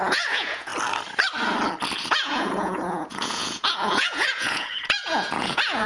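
Small Pomeranian dog growling and barking in a long, broken run of short, wavering calls.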